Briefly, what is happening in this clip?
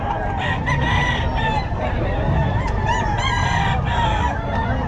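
Several gamefowl roosters crowing and clucking over one another, their calls overlapping, over a steady low background rumble.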